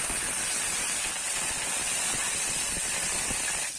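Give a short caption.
Curry leaves and garlic sputtering in hot oil in a kadai.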